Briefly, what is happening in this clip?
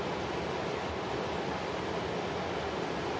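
Steady rushing noise of airflow and engines inside a Boeing 777-300ER flight deck in flight.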